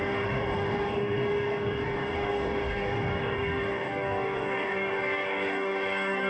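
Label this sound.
model plane motor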